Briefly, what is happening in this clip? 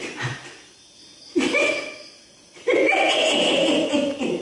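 An old woman's cackling laugh: two short snickers.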